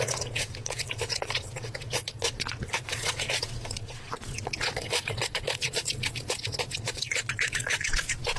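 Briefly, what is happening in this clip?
Close-miked chewing of raw marbled tuna: dense wet mouth clicks and smacks, with a steady low hum underneath.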